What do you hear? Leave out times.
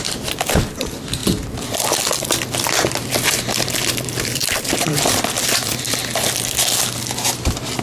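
Plastic shrink wrap crinkling and tearing as a trading card hobby box is unwrapped.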